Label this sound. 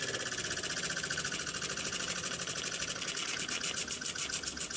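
steam engine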